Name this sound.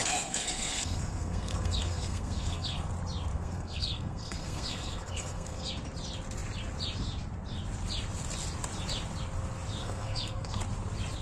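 birds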